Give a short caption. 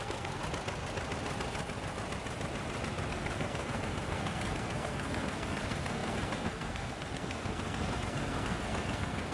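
Antique John Deere tractor engines running as the tractors drive past, a steady loud rumble.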